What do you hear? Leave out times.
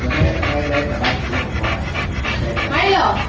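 American Bully dog panting with mouth open and tongue out, in quick even breaths.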